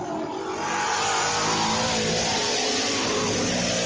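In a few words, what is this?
race car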